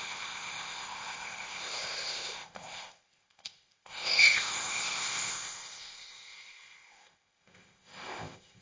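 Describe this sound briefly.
Bosch GBM 10 RE corded drill running in a guided drill jig, its bit boring into plywood.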